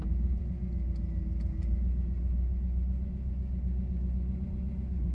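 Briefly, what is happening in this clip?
1967 Mercury Cougar's V8, on Holley Sniper fuel injection, running under light throttle at low road speed, heard from inside the cabin as a steady low rumble.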